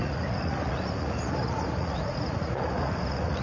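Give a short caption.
Outdoor ambience.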